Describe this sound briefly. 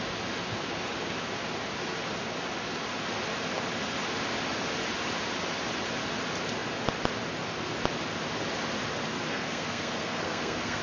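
Hurricane Wilma's wind and rain: a steady, even rushing noise.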